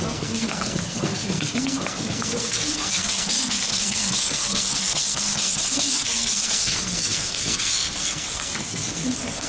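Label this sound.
sanding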